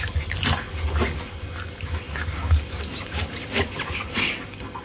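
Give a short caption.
A kitchen knife sawing through the crispy crackling of a roast pork loin: faint, irregular crunches and crackles.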